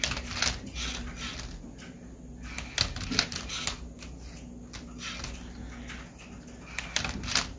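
Lego Boost robot solving a Rubik's Cube: irregular plastic clicks and clacks as the motors flip the cube and turn its layers, over a faint steady motor hum.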